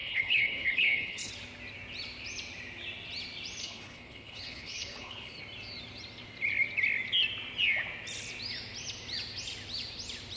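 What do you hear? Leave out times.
Many small birds singing and chirping at once, a dense chorus of short high calls that swells and fades in clusters.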